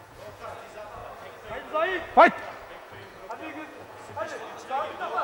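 Men's voices calling out during the fight, with one loud shout about two and a half seconds in over the hall's background noise.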